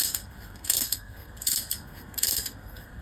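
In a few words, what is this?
ratchet wrench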